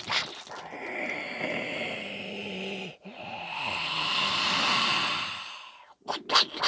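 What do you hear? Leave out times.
Clear plastic prize bag crinkling as a mini xenomorph figure is pulled out, between two long breathy hisses with a low growl in them, like a xenomorph's hiss.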